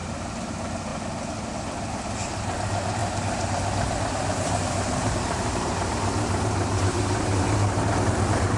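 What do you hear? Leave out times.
Heavy-haul tractor-trailer loaded with a railway car, its diesel engine running as it crawls past, with a steady hiss of tyres on the wet road.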